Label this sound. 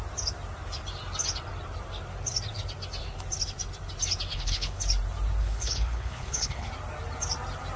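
bird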